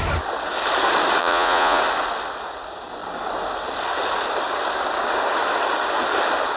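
Sea waves washing on a shore: a soft, even hiss that swells and fades.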